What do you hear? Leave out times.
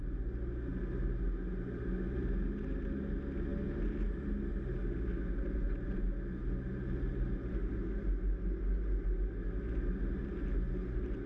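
A four-wheel-drive vehicle driving along beach sand: its engine runs steadily, the pitch drifting up and down a little with the throttle, over a heavy low rumble.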